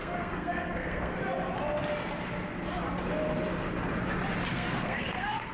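Ice hockey rink ambience: spectators talking in fragments, with occasional sharp clacks of sticks and puck on the ice over a steady low hum.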